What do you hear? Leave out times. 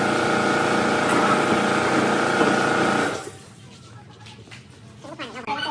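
A steady machine drone made up of many held tones.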